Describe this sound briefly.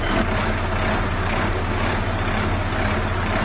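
Diesel engines of heavy road-building machines running under work.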